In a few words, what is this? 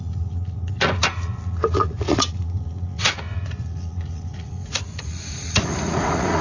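camp stove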